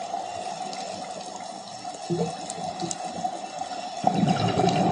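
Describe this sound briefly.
Scuba diver breathing underwater through a regulator.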